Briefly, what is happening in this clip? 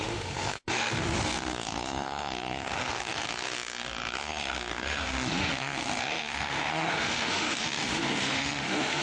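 Motocross dirt bike engines revving hard, the pitch rising and falling again and again as the riders work the throttle through the sand.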